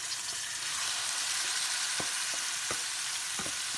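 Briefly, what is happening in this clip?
Seasoned chicken pieces hitting hot oil and toasted curry powder in a pot.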